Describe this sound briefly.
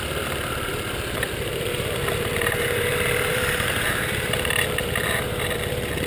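Small motor scooter engines buzzing as they ride.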